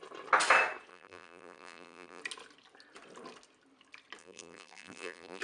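A wooden spoon stirring a thin sauce in the non-stick pot of a Cookeo multicooker, with irregular scraping and knocking against the pot and liquid sloshing, as cornflour slurry is worked in to thicken it. A short loud clatter about half a second in stands out above the stirring.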